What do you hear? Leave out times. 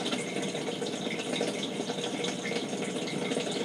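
Kenmore 587.14132102 dishwasher filling: a steady rush of incoming water in the tub, with a faint steady hum under it.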